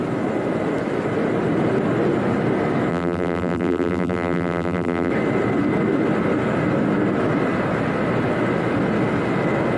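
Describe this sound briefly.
A steady haze of background noise.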